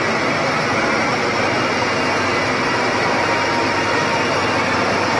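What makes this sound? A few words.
scraper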